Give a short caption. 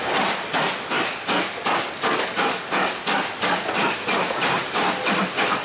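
GWR Hall class two-cylinder steam locomotive No. 6988 Swithland Hall pulling away with its train: hissing steam.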